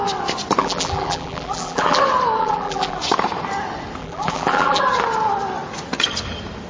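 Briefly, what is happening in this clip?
Tennis rally on a hard court.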